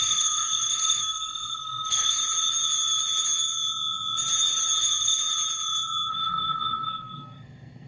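Altar bell rung three times, about two seconds apart, each strike leaving a bright, steady ring that overlaps the next and fades out near the end. It marks the elevation of the consecrated host at Mass.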